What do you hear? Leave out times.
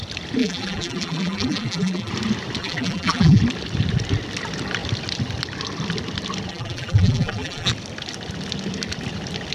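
Underwater ambience picked up by a submerged camera.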